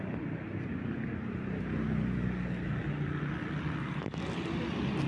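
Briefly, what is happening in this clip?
Steady street traffic: cars driving along the road.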